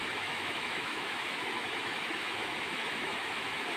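Shallow rocky river rushing steadily over boulders and small rapids.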